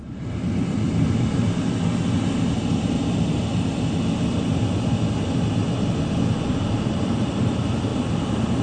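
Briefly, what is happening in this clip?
Inside a car in light rain: the low, steady hum of the car.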